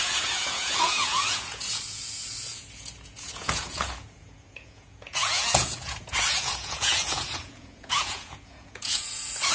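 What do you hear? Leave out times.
Toy RC rock crawler's small electric motor and plastic gearbox whirring in stop-and-start bursts as it drives over gravel.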